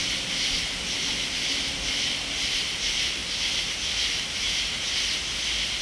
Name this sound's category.
Soundscapes > Urban